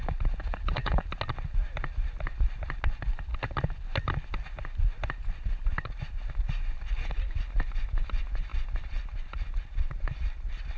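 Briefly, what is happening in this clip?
Rapid, irregular clicking and knocking from a dog trotting on pavement with a GoPro strapped to its back, the camera jostling in its harness with each stride, over a low rumble.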